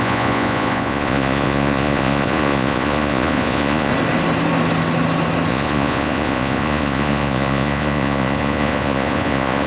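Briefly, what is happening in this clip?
Wirtgen W250 cold milling machine at work, its cutter drum grinding the old asphalt off the road: a loud, dense, steady grinding noise with a high, steady whine over the machine's engine.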